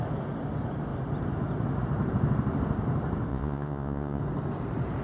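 Steady low rumble of a diesel-hauled passenger train running away down the line after passing, swelling slightly about halfway through.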